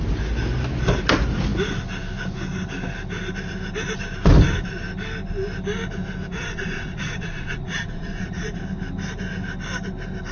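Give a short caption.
A young man panting rapidly and gasping, over a steady low hum.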